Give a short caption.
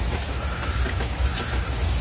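Rain falling steadily after a thunderstorm, with scattered sharp drips and a low rumble underneath.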